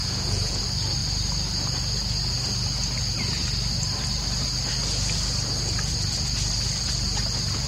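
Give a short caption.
Steady high-pitched insect drone, two close unbroken tones holding level, over a low steady rumble.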